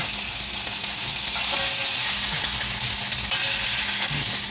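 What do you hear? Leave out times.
Chicken leg quarters sizzling in hot olive oil in a skillet as they sear, the sizzle swelling louder several times as the pieces are moved with tongs.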